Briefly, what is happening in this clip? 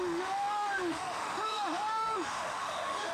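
Football crowd cheering and yelling for a touchdown run, many voices shouting at once.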